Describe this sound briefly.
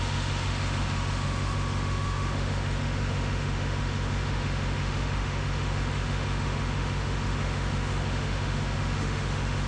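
Diesel engine of an ACE 12XW hydra crane running steadily while it pulls a stuck truck by a tow cable.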